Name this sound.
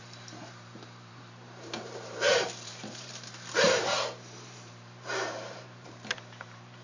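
cobra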